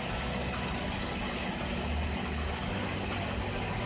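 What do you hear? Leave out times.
Microwave oven running with its cover off on a cup of water, giving a steady low hum with its cooling fan turning. The higher-pitched hum is the sign that the repaired magnetron is working and heating again.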